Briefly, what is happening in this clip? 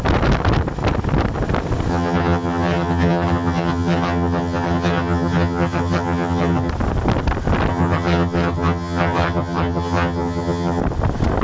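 Wind buffeting the microphone on a moving motorcycle, with the Moto Guzzi Bellagio's V-twin engine running steadily underneath at cruising speed.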